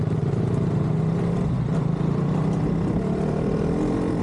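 Motorcycle engine running steadily while being ridden along a gravel track.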